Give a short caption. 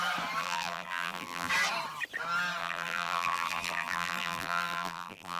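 A boxful of young native × Rhode Island Red chickens peeping loudly, many short arched calls overlapping without pause, with the odd knock of cardboard among them.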